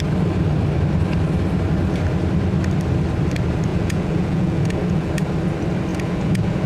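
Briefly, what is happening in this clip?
Running noise heard from inside a BKM 84300M (AKSM-843) low-floor tram in motion: a steady low hum and rumble of the wheels and drive, with scattered light ticks and rattles.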